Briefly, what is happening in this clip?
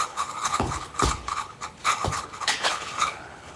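Cat food bowls clinking and clattering as they are handled and set down: a run of irregular small knocks and taps.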